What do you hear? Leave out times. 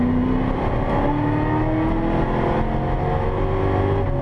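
V8 engine of a Ford Fairmont track car heard from inside the cabin, loud and constant, its pitch climbing as it accelerates and dropping back several times as it brakes and shifts around a road course.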